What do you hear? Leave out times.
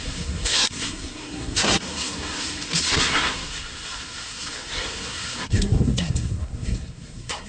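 Hay bales thudding down and hay rustling as bales are thrown from a stack into a cattle manger.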